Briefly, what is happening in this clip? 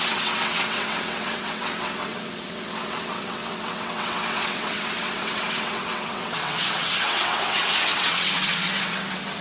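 Loud steady spray hiss from a nozzle washing and drying sealed glass jam jars after sterilisation, over a steady machine hum.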